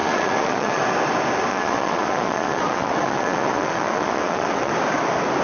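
Steady rushing outdoor background noise at an even level, with no distinct events.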